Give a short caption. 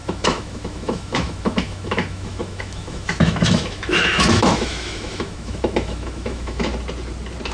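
Hand Phillips screwdriver working screws out of plastic center-console trim: scattered light clicks and taps.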